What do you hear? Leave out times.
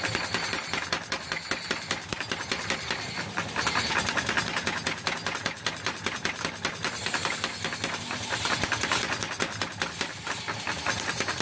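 Power hammer pounding a red-hot steel axe head in rapid, steady blows.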